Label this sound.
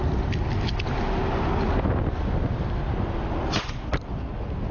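shotgun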